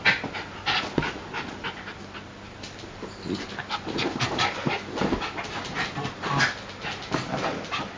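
Small dog panting hard and snuffling in quick, irregular breaths as it plays, with scuffling on the sofa fabric.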